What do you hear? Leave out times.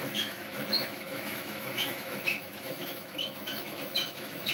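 Hand-cranked rotary egg beater whisking pancake batter in a plastic bowl: a continuous rattle of turning gears and beaters, with short high squeaks from the gears. It starts suddenly.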